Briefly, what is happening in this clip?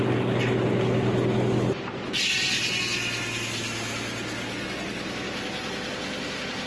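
Frick circular sawmill running.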